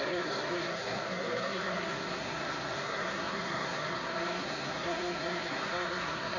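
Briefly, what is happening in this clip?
An engine idling steadily, a continuous hum carrying several steady whining tones.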